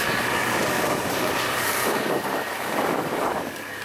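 ATV engine running as the quad is driven along, with wind buffeting the microphone.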